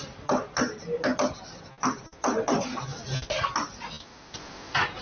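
Irregular run of short, sharp taps and clicks of writing and drawing, thinning out near the end.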